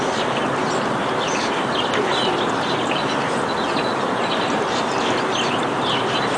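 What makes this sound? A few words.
ambience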